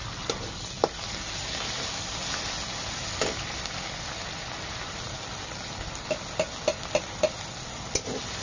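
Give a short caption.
Sliced onions sizzling in hot oil in a metal kadai.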